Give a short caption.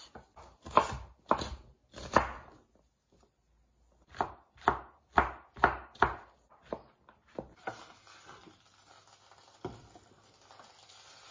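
Chef's knife chopping red capsicum and zucchini on a wooden cutting board.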